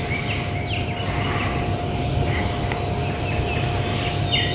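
Steady high-pitched insect drone, with a bird giving short downward chirps now and then and a quick run of about five chirps near the end.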